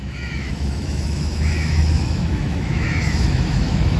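A crow cawing three times, about a second and a quarter apart, over a low rumble that grows louder.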